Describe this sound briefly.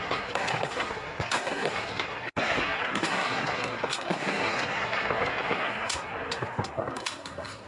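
Several 5.56 mm M4 carbines firing irregular single shots on a rifle range, sharp cracks overlapping with their echoes.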